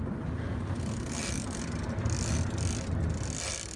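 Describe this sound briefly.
Fishing boat's engine running with a steady low rumble.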